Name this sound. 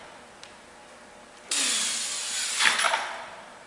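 barbell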